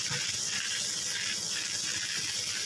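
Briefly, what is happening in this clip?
Vegetables frying in a steel kadai with a steady sizzle and the scrape of a spatula.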